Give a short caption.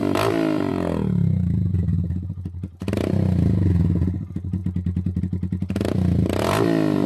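Motorcycle engine running through an Akrapovic-replica slip-on silencer with its dB killer removed, so the exhaust is unbaffled.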